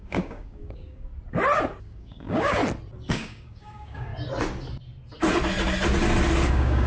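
Several brief, sudden sounds, then about five seconds in a motor scooter's engine is started from its handlebar starter switch and runs with a steady hum.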